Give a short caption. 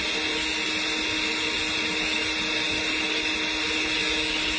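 Argon TIG welding arc on a pipe joint, burning with a steady hiss and a constant hum underneath, without a break.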